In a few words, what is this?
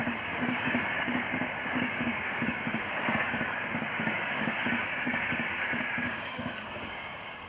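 passenger train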